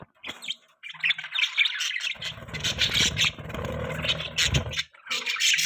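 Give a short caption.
A flock of budgerigars chattering, a dense warble of quick high chirps and squawks that comes in bursts with short pauses between.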